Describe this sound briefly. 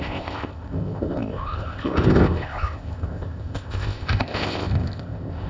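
Fishing reel working against a hooked dourado (mahi-mahi).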